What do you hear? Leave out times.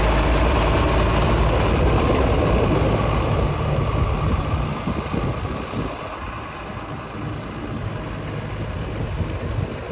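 John Deere 6830 tractor's six-cylinder diesel engine running as the tractor drives about.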